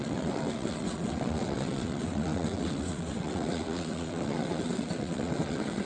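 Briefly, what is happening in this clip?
Freight train wagons rolling past close by at speed: a steady loud rumble with the rapid clatter of wheels on the rails, as a string of tank cars gives way to covered wagons.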